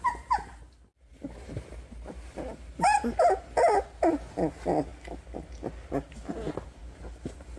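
Very young Doberman puppies whimpering and squeaking: two short squeaks near the start, then a run of louder high cries, several falling in pitch, from about three to five seconds in, over faint shuffling and scratching on the bedding.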